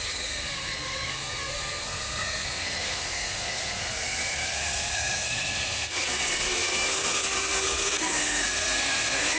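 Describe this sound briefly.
A 1:14-scale RC Scania truck's electric motor and all-metal gearbox whining under a heavy load of concrete blocks, the pitch rising and falling as it crawls up a rough ramp.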